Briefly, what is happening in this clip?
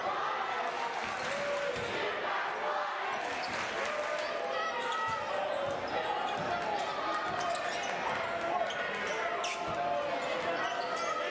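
Basketball bouncing on a hardwood gym floor as a player dribbles, under the steady din of a packed crowd's many overlapping voices echoing in the gym.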